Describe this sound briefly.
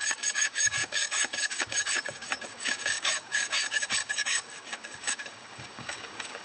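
Steady running-water hiss.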